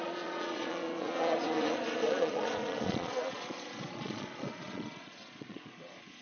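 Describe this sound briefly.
Radio-controlled P-51 Mustang model's OS 95 engine running in flight, its pitch bending up and down as the plane passes.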